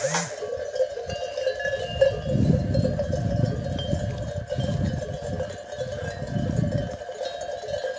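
Bells on a grazing flock of sheep, jingling steadily. A low irregular rumble on the microphone runs from about two seconds in to about seven and a half.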